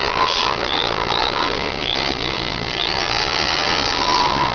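Radio-controlled race trucks' motors whirring in short bursts as the trucks are driven into their grid spots, over a steady hissing background.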